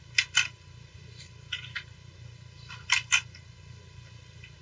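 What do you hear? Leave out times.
Computer clicks at the desk, mostly in pairs like a button pressed and released, about ten pairs spread unevenly, over a faint steady low hum.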